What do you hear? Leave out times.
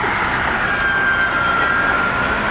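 Caterpillar D6H XL crawler bulldozer's diesel engine running steadily with a high whine.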